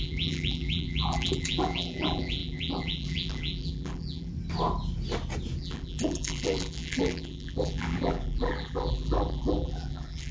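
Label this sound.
bird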